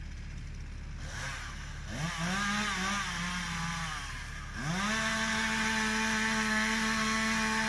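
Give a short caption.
Two-stroke chainsaw at full throttle cutting into the trunk of a standing tree, its pitch dipping and wavering as the chain bites.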